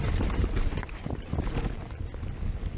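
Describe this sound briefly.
Giant Stance E+ electric mountain bike ridden fast down a dirt forest trail.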